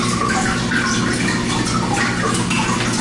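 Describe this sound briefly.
Liquid poured from a bottle into a glass bowl of raw cut potato strips soaking in water, trickling and dripping in small irregular splashes over a faint steady hum.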